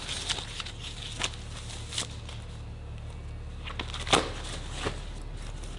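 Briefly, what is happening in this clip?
Backpack being handled and zipped: rustling with several short zip strokes and clicks, over a steady low hum.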